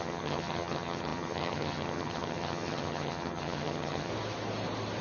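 Factory machinery running: a loud, steady rushing noise with a constant low hum.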